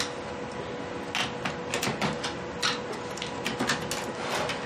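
Scattered light clicks and taps of hands handling a MacBook Pro logic board and its cables while reconnecting it, over a faint steady hum.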